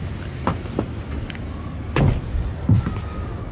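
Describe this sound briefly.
Glazed door onto a roof terrace being opened.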